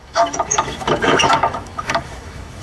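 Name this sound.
car parts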